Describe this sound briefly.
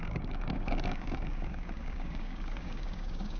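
Specialized Stumpjumper Evo mountain bike riding along a dirt trail, picked up by a handlebar-mounted camera: tyre noise and wind on the microphone.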